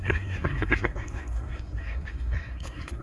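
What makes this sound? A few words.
outdoor ambience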